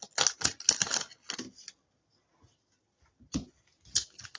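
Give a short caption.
Foil trading-card pack wrappers being torn open and crinkled by gloved hands, in bursts.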